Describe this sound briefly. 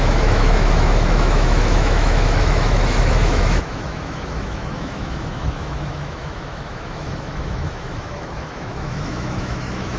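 Fast-flowing floodwater rushing across fields, a loud steady rush of water with wind buffeting the phone's microphone.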